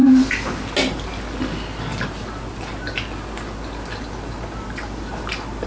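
Close-up chewing of a burger: small wet mouth clicks and smacks, with two sharper clicks near the start and a brief hum of the voice at about half a second.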